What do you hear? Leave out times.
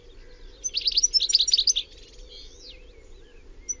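European goldfinch singing.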